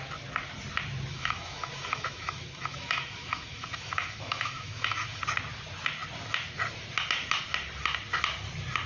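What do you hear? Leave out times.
A kitchen knife slicing fresh ginger on a plastic cutting board: quick, irregular taps of the blade hitting the board.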